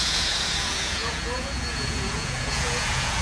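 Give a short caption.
Cab noise of the Union Pacific Big Boy No. 4014, a 4-8-8-4 articulated steam locomotive, moving off slowly.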